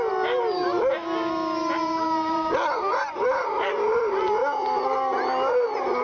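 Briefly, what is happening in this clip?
Husky sled dogs howling together in a chorus: several long howls overlapping, some held steady and others wavering up and down, with a couple of short sharp yips in between.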